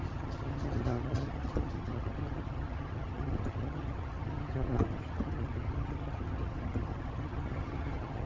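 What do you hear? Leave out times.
A steady low rumble and hum, like noise on an open broadcast line.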